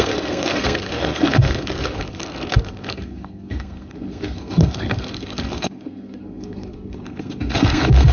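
Clear plastic wrapping crinkling and rustling as it is handled and pulled open, with a few short thumps. It is busy at the start, quieter in the middle and busy again near the end.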